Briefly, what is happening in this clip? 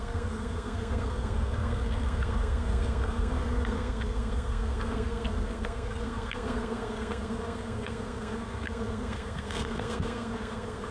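Flies buzzing steadily around a freshly shot red deer carcass, with a few faint clicks.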